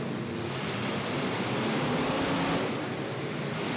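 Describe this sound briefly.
Several demolition derby cars' engines running and revving at once, a dense, continuous wash of engine noise with engine notes rising and falling.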